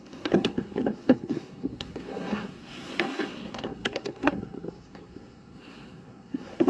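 Clicks, knocks and plastic taps of hands handling a portable power station, plugging a cable into its front sockets and setting small objects against its case, with a louder cluster of knocks near the end.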